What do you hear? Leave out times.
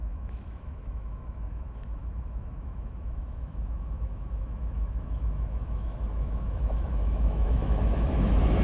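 Union Pacific diesel freight locomotives leading a manifest train as it approaches.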